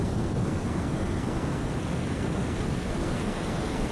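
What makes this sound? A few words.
seabirds, waterfall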